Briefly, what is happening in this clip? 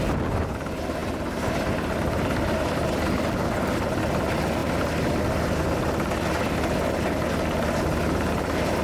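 Sikorsky HH-60 Jayhawk helicopter flying close by, its main rotor and twin turbine engines running loud and steady.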